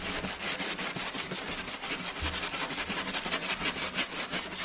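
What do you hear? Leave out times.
Stiff couch-grass brush scrubbing sawdust back and forth over a leaded stained-glass panel, a rough rapid scratching rub in quick repeated strokes that breaks off briefly a few times. The sawdust is rubbed over the panel to clean the glass and the leads.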